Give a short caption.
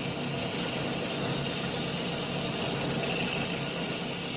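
Abrasive paper hissing against a brass washer spinning on a metal lathe, polishing its face, over the steady hum of the running lathe.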